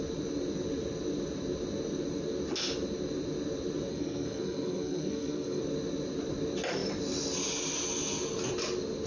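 Steady electric hum from an SGM Sprinter train's cab and traction equipment as it creeps slowly along the platform, broken by a few sharp clicks from the driver's controls and a short hiss about seven and a half seconds in.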